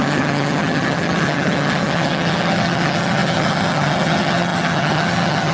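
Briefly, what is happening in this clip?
Truck-mounted rumble strip milling machine working the road shoulder: a heavy diesel engine runs steadily under the continuous grinding of the cutter drum as it mills rumble strips into the asphalt.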